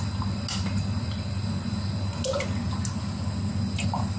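Thick yogurt dripping and plopping from a cup into a pot of yogurt: a few faint separate plops, spread about a second apart.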